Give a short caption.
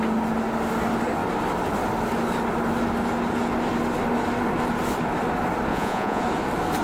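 AnsaldoBreda driverless metro train on Milan's line M5 running at speed through a tunnel, heard from inside the front car: a steady rumble of wheels on rail with a steady hum riding over it, which drops out briefly a couple of times.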